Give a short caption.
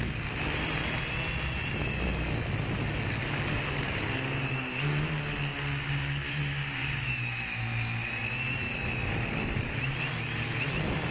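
Quadcopter's electric motors and propellers in flight, heard from the onboard camera.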